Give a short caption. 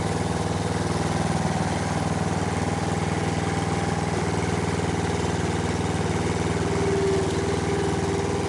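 Engine of a 1975 Gilson Hydro 16 garden tractor running steadily as the tractor pulls a fence post straight by a strap.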